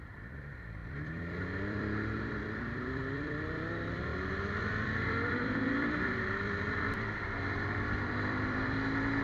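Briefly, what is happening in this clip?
SYM Wolf T2 motorcycle engine accelerating hard through the gears, its note rising and dropping back with each upshift.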